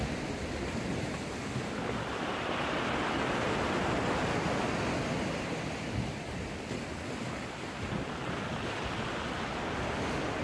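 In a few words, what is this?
sea waves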